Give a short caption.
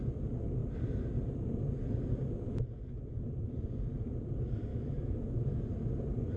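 Wind buffeting the microphone over the steady low rumble of a mountain bike being ridden.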